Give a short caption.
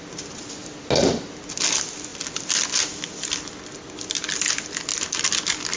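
Plastic bags crinkling and rustling as a hand works them inside a steel pot of cooked rice.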